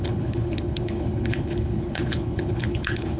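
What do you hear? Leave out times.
Irregular small metallic clicks and scrapes of a steel lock pick probing inside a wafer-lock ignition cylinder, trying to hook the retaining wafer at the back that holds the cylinder in its housing. A steady low hum runs underneath.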